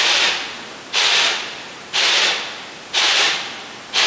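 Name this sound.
clock arms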